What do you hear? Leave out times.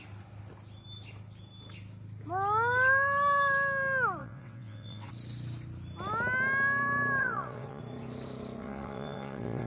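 Cattle mooing.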